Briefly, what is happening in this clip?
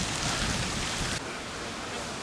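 A steady rushing noise.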